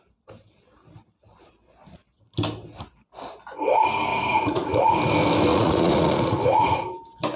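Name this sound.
sewing machine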